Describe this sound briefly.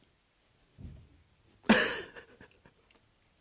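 Handling noises from a plastic cup and a soda can.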